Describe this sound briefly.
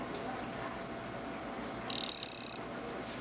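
Poison dart frog calling again and again.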